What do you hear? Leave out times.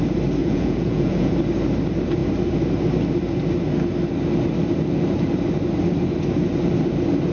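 Steady in-flight cabin drone of a Boeing 737-8200 (737 MAX) heard from a window seat: the CFM LEAP-1B engines and the airflow over the fuselage make a continuous low rumble that stays even throughout.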